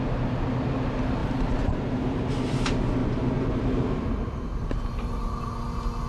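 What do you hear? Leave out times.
Sears Viewsaver window air conditioner running just after being switched on: a steady rush of fan air over a low hum. A few light clicks are scattered through it.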